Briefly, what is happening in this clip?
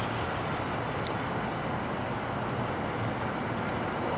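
Diesel locomotive running slowly, a steady rumble with a low engine hum.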